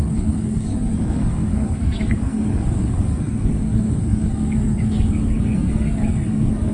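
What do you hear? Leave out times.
Steady low rumble and hum of a distant motor, with short trilling bird calls a few times.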